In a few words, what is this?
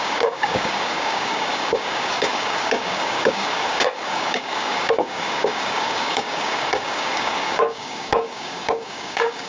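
machete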